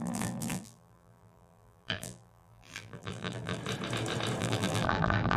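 Marbles clattering as they drop off a wooden marble run into a toy truck's metal bed, stopping about half a second in. After a single click, many marbles rolling down the wooden wavy channels make a rattle that builds and then keeps going steadily.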